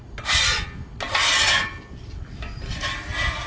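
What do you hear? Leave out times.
Flat metal griddle scraper scraping across the steel cooktop of a Blackstone griddle in a series of strokes.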